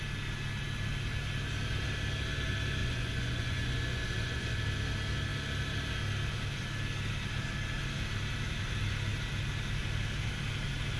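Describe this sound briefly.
Helicopter in flight, heard from inside the cabin: a steady low drone of rotor and engine, with a thin steady high tone over it.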